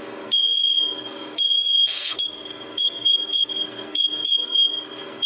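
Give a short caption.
A faulty First Alert smoke detector's piezo horn, powered by a 9-volt battery, sounds a shrill beep over and over. The first beeps are long.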